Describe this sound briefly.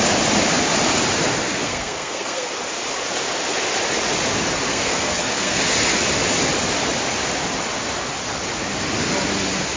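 Small ocean waves breaking and washing up onto a sandy beach.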